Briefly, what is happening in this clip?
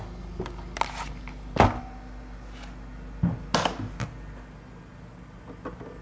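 Hands handling a vinyl single and turntable: a scatter of irregular knocks and clicks in small clusters.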